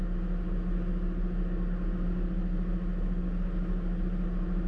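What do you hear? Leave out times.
Large car ferry's engines and machinery running with a steady low rumble, heard from the open deck.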